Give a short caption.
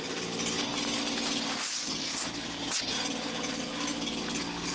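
Kubota mini excavator's diesel engine running steadily while its bucket digs in sand.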